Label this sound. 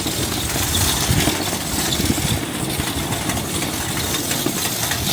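shopping cart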